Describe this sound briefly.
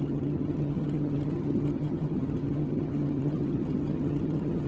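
Steady cabin noise inside an Airbus A319-111 on descent, heard from a window seat: airflow over the fuselage and the drone of its engines make an even low rumble with a faint steady hum.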